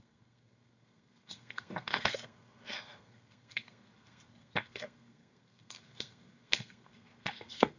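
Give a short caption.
Paper pages of a thick anthology being leafed through and handled.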